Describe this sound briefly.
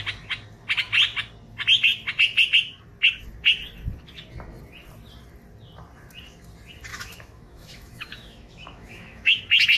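Red-vented bulbuls calling while they feed, short sharp chirping notes in quick clusters of several, with gaps between the bursts.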